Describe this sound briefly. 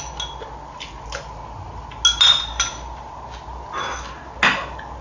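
A metal spoon clinks against a ceramic bowl of soup and rice as it is scooped and eaten from.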